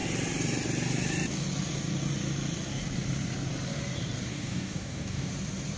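Steady outdoor background noise: a low rumble with an even hiss above it. Its character shifts slightly about a second in.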